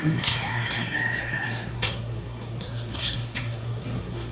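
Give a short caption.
Close-miked eating of ripe mango: scattered wet mouth clicks, smacks and slurps as the flesh is bitten and sucked off the slices, over a steady low electrical hum.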